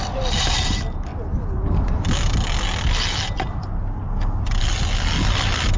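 Fishing reel whirring in three bursts of a second or so each, with pauses between, while a large hooked fish is being played, over a low rumble of wind on the microphone.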